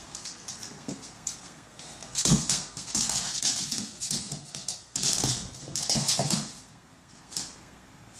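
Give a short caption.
A dog chasing and pawing at a laser pointer dot on a hardwood floor: claws clicking and scrabbling on the boards.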